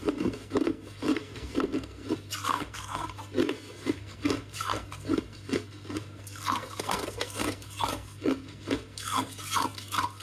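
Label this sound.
ice chewing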